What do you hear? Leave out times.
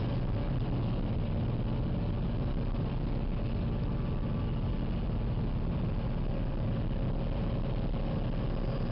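John Deere self-propelled forage harvester running under load while chopping maize with its 6-row header: a loud, steady engine drone over the constant rush of the cutterhead and crop flow.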